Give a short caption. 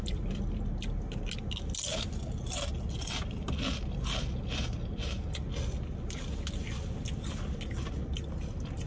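A person eating close to the microphone: biting and chewing.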